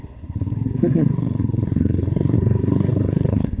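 Royal Enfield Bullet's single-cylinder engine heard from the saddle, picking up revs about a second in and then pulling steadily with a rapid, even beat; it eases off just before the end.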